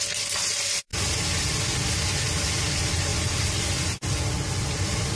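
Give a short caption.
Dried anchovies, aromatics and spice paste sizzling in hot oil in a nonstick wok, with a spatula clicking and scraping against the pan as they are stirred. The frying drops out briefly a few times where the recording cuts.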